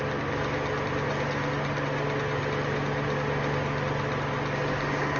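Homemade pulse motor running steadily, its magnet rotor spinning while a homemade mechanical reed switch pulses the coil: a steady low hum with fast, even ticking.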